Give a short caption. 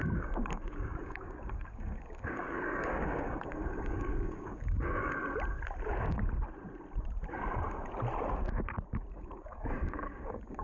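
Muffled underwater water noise, heard through a camera's waterproof housing as a snorkeler swims.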